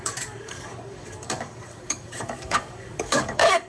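Metal spoon clinking and scraping against the inside of a pressure cooker while yogurt is stirred into fried masala: scattered clicks, then a run of loud scrapes about three seconds in.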